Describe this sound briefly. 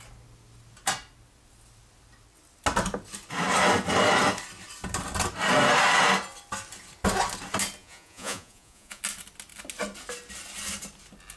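Old metal gasoline-stove parts being handled and taken apart on a bench.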